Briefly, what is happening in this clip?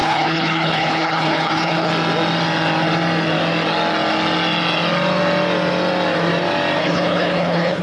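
Off-road 4x4's engine revving high and held under load as it climbs a steep muddy slope.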